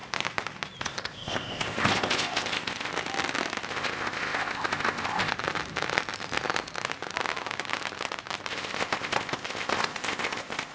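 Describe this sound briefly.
Strings of firecrackers going off nonstop, a dense rapid crackle of sharp bangs.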